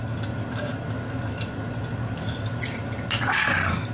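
A man drinking from a glass, with faint gulping clicks. About three seconds in comes a sharp mouth click and then a short, loud, breathy gasp as he reacts to the heat of a hot-pepper dish.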